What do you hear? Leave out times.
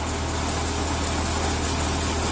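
Tractor-driven wheat thresher running at steady working speed: a constant low drone with an even rushing noise over it.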